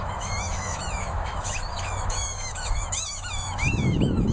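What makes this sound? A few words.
squeaky toy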